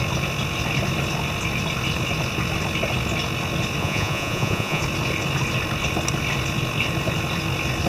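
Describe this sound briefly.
Steady hum and rush of a small water pump, pushing water through a tube over the gills of a fish under surgery.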